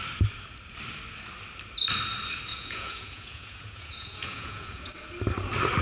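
Basketball being dribbled on a hardwood gym floor: a couple of bounces near the start and a run of bounces near the end, with high-pitched sneaker squeaks in between.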